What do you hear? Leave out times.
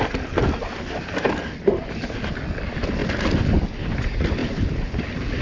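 Santa Cruz Nomad full-suspension mountain bike descending a dirt trail at speed: tyres rolling over hardpack and leaf litter, with frequent sharp knocks and rattles from the bike over bumps. Heavy wind noise on the camera microphone runs throughout.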